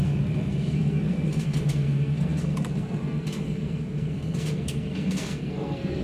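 Steady low rumble of a tram running on its rails, heard from inside the car, with scattered light clicks and rattles.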